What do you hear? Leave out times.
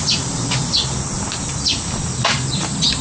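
Birds chirping outdoors: many short falling notes at irregular intervals, over a steady low hum.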